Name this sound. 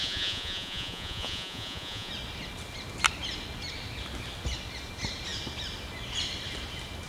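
birds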